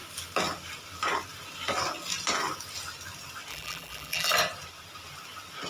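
A spatula stirring and scraping a thin, wet batter in a steel kadai, with a stroke every half second or so for about three seconds. Near four and a half seconds in comes one loud, short metallic clatter against the pan.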